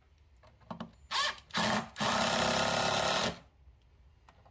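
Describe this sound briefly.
Ridgid cordless driver running screws into a wooden bench leg, in about ten separate pulls of the trigger: short blips and longer runs.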